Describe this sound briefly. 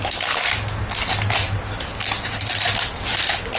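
Paper bag rustling and crinkling in many quick, short strokes as it is handled and folded.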